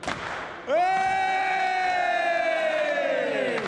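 A huddle of footballers yelling together: a sharp knock and a short burst of shouting, then one long shared shout held for about three seconds, its pitch sagging as it ends.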